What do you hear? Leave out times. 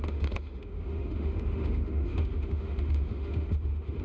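Steady low rumble of a moving bicycle picked up by a camera mounted on the bike: wind buffeting the microphone along with tyre and frame vibration, with scattered small clicks and rattles.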